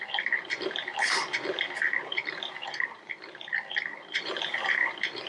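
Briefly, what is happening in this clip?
Hand-cranked 1888 Singer 12 sewing machine winding a bobbin, its crank and handwheel turning with the needle disengaged.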